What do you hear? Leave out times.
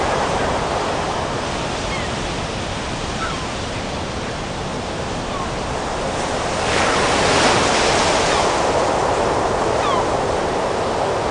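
Sea surf washing on a flat sandy beach.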